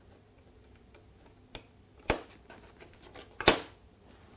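Small sharp plastic clicks as the little spring cover is snapped back onto the underside of a Peco model railway point and the point is handled on the baseboard. There are three distinct clicks, the last the loudest, with faint ticks between.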